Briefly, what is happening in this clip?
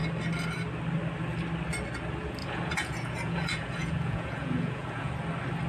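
Forks clinking on ceramic plates while eating.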